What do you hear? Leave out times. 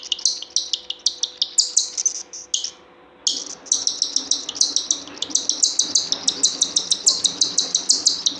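Cockatiel chick giving rapid, high-pitched food-begging chirps while being hand-fed formula from a syringe. The chirps come in long fast runs with a few brief pauses.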